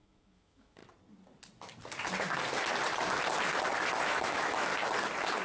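Audience applause. After a moment of near quiet, the first claps come about a second in and quickly build to full, steady clapping.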